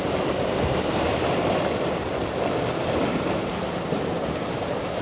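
Wellcraft center-console boat's twin Yamaha 200 outboards running steadily as the hull pounds and splashes through choppy inlet waves, with surf and wind buffeting the microphone.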